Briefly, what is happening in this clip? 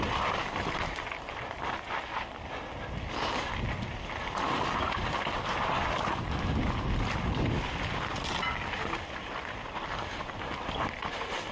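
Wind rushing over the camera's microphone as a mountain bike descends a dirt singletrack, with the rumble of the tyres and scattered knocks and rattles of the bike over bumps.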